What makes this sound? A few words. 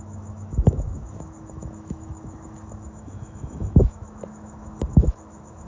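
cricket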